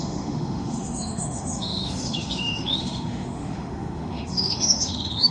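Songbirds chirping and singing: many quick, high notes and short rising and falling whistles, over a steady low background hum.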